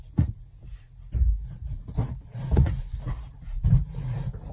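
Rummaging in a box of yarn hanks: a handful of irregular dull thumps and soft rustling and scraping as hanks are pulled out.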